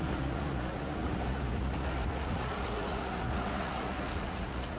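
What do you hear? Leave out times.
City street ambience.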